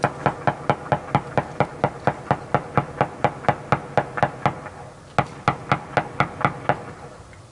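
A fast, even series of sharp ticks or taps, about four to five a second, with a short break about four and a half seconds in, dying away near the end.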